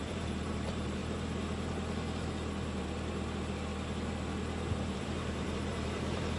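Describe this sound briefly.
The supercharged 6.2-litre LSA V8 of a 2015 Cadillac CTS-V Coupe idling steadily with a low hum. It grows a little louder.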